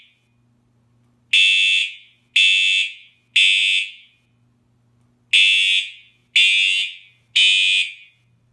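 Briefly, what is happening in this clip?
Fire alarm horn sounding an evacuation signal in the temporal-three pattern.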